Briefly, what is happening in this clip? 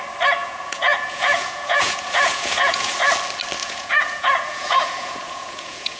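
Finnish spitz tree-barking.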